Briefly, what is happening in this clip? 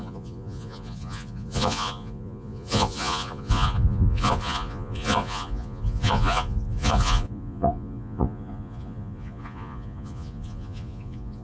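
Kitchen knife cutting through spring onions on a wooden cutting board.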